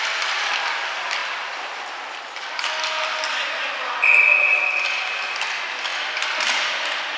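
Referee's whistle in an ice hockey game: one short, steady, high blast about four seconds in, the loudest sound here, over ongoing clatter of sticks, skates and puck and background voices.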